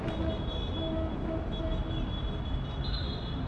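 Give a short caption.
Downtown street ambience: a steady rumble of road traffic from passing cars, with thin high tones coming and going over it.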